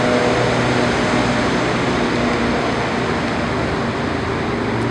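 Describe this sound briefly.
Steady road traffic noise that grows gradually louder.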